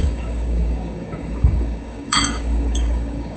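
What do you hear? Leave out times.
Tableware clinking during a meal: a spoon and dishes knocking on plates in about five sharp clinks.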